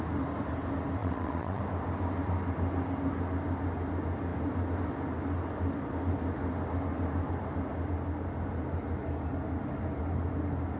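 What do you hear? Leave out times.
Inside a Metro-Cammell M-Train electric multiple unit running underground.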